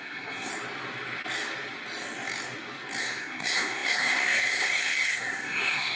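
Recorded seabird call played back: a harsh, growling call with no clear pitch that goes on without a break and grows louder about four seconds in.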